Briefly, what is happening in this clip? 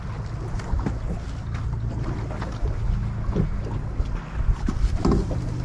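Boat motor running steadily at trolling speed, with wind noise on the microphone.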